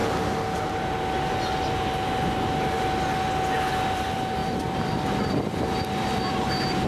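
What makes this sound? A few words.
ship engine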